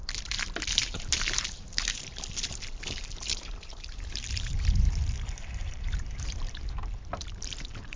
Sound effects > Vehicles
Ford 115 T350 - Pouring water on windscreen
Tascam, 115, France, T350, sloashing, splat, Mono, SM57, fake-blood, Ford, Vehicle